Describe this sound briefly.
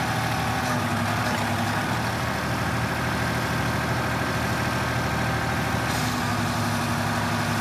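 Backhoe's diesel engine running steadily, its note shifting up and down several times, with a couple of faint knocks.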